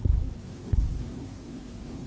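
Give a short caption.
A steady low hum with three dull thumps.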